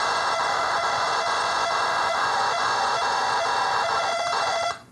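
Old home-computer data recording played back from cassette tape through a NAD 6155 cassette deck: a loud, dense, raspy data signal over a steady buzzy tone. It briefly settles back to the plain tone, then cuts off about five seconds in as playback is stopped.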